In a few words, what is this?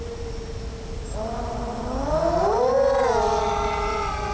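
quadcopter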